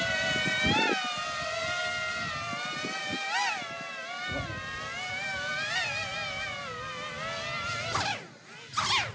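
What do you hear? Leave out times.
Remote-control flying wasp model buzzing in flight: a steady electric-motor and propeller whine whose pitch swells up and settles back several times with the throttle.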